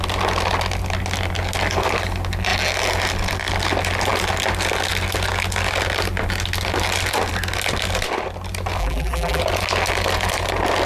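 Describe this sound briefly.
Plastic packaging on a canister of mixed nuts crinkling and crackling as it is wrestled open, with many small clicks and snaps.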